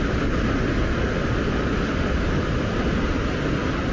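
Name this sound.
ambient noise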